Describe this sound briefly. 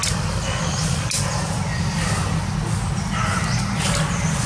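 Outdoor background.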